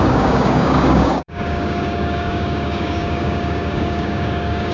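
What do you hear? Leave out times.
Heavy diesel engine of a concrete mixer truck running steadily while the truck discharges concrete down its chute.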